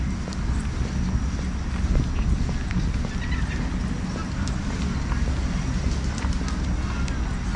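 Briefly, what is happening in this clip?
Footsteps of a person walking on a paved path, under a steady low rumble of wind on the microphone.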